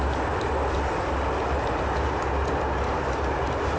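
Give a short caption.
Steady rumble and hiss of a moving passenger train heard from inside the carriage, with faint scattered ticks.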